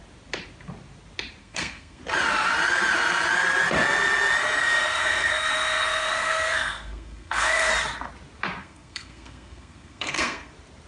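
Cordless electric screwdriver running for about four and a half seconds as it backs out a screw, its motor whine rising slightly in pitch, then a short second burst about three seconds later. Light clicks and taps of the tool being handled come before and after.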